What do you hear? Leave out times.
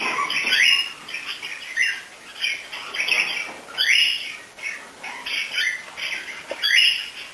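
A room of caged pet parrots and canaries calling together: a busy background of chirping and chatter.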